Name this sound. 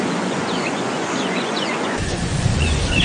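sheep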